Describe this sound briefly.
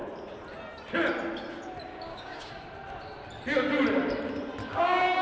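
A basketball being dribbled on a hardwood gym floor during a game, with players and spectators calling out in the echoing gym.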